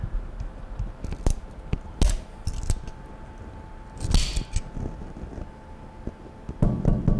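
Screwdriver prying and scraping at the stationary seal seat and rubber boot seated in the pump's cover plate around the shaft: a few sharp metal-on-metal clicks with a short scrape, then a quick series of knocks near the end, as the brittle seat is chipped and broken out.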